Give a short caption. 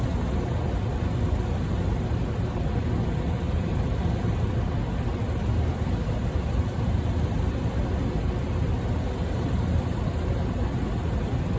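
Car idling in stopped traffic, heard from inside the cabin as a steady low rumble.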